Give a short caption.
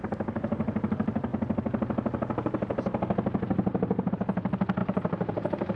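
Helicopter flyover: the rapid rotor thudding grows steadily louder as the helicopter approaches.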